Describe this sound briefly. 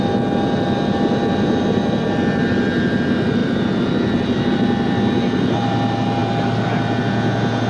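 A CH-47 Chinook helicopter's engines, rotors and transmission drone steadily, heard from inside the cargo cabin.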